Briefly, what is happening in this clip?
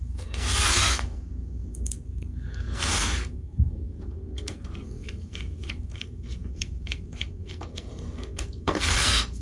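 Bench handling noise during projector reassembly: a few short scraping rubs, with scattered light metallic clicks and taps of small screws and a screwdriver.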